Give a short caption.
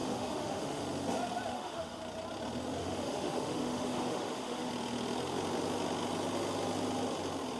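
Case 770 backhoe loader's diesel engine revving up and dropping back over and over as it works the loader bucket.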